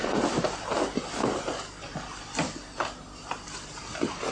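Soft, irregular footsteps and a few light knocks as an inlaid wooden box is lifted from a desk and handled.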